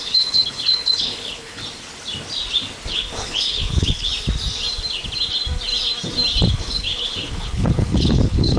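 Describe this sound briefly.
Honeybees buzzing at fruit blossom, with songbirds trilling and chirping steadily in the background.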